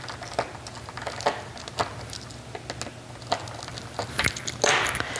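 Small screwdriver turning tiny screws into the metal back plate of a purse turn lock: faint, scattered clicks and scrapes of metal on metal. A louder rustle of handling comes near the end.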